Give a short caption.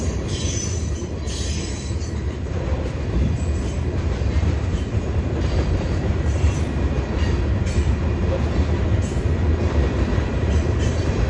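Loaded covered hopper cars of a freight grain train rolling past at close range, a steady low rumble of wheels on rail with repeated short high-pitched wheel squeals. The train is drifting downgrade, so the mid-train locomotives are not working hard.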